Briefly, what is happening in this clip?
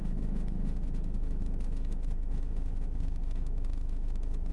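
Helicopter in flight, heard from inside the cockpit: a steady, loud noise of rotor and turbine engine.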